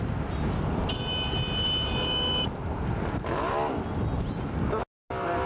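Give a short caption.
Wind rush and the Hyosung GT650R's V-twin engine at freeway speed, heard from a helmet-mounted camera, with the engine revving up and down a few times.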